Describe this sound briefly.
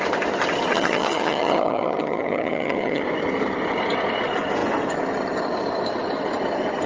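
A 1/14-scale radio-controlled Mercedes 2638 log truck running as it is driven, a steady engine-like drone whose pitch rises and falls.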